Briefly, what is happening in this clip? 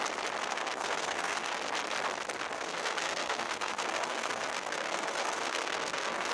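Motorboat running at speed.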